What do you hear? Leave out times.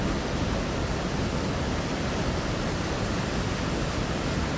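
Mountain headwater river rushing steadily, running high after heavy rain.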